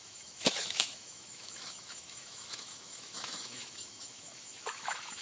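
Light handling noises: two sharp clicks or knocks a little under a second in, then softer ticks and rustling. Under them runs a steady, high-pitched insect trill, like crickets.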